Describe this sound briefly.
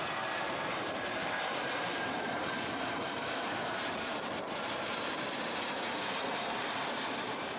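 Boeing 777-200ER's twin jet engines at takeoff power, a loud steady roar with a faint whine as the airliner climbs away.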